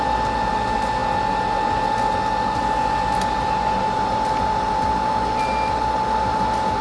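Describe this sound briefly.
A fume extractor's fan running steadily: an even rush of air with a constant high-pitched whine.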